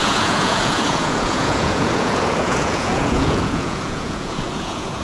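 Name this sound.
ocean waves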